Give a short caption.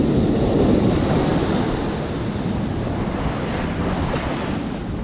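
Surf and wave wash surging in the water, with wind blowing across the microphone.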